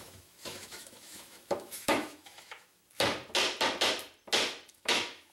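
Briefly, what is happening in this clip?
Rubber mallet striking small plastic pegs into a particleboard drawer panel. A few light knocks come first.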